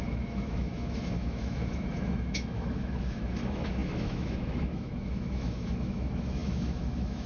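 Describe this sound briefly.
Shinkansen bullet train running at speed, heard from inside the passenger cabin: a dense, steady low rumble with a thin whine that slowly rises in pitch.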